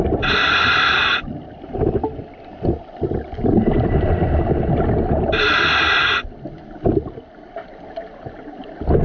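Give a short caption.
A scuba diver's regulator breathing underwater.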